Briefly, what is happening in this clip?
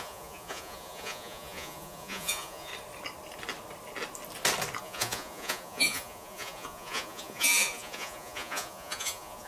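Metal fork clinking and scraping on a ceramic plate while eating, a scatter of light clicks with a few sharper clinks.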